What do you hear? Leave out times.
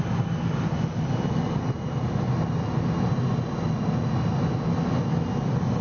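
Steady jet cabin noise inside an MD-88 airliner on its descent: the rear-mounted Pratt & Whitney JT8D turbofans running, with a deep rumble and the rush of air past the fuselage.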